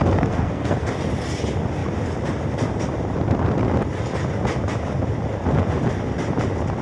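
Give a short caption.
Express passenger train running at speed, its coach wheels clacking over the rails, heard loud from an open coach door.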